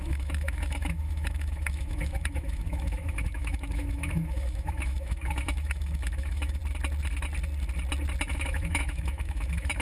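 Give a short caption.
Off-road 4x4 driving slowly along a rough dirt trail, heard from a camera mounted on the vehicle: a steady low engine and drivetrain rumble, with rattles and knocks from the vehicle jolting over the ground.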